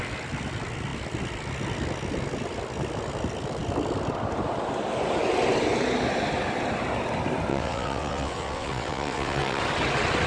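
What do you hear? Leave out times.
Road traffic heard from a moving bicycle.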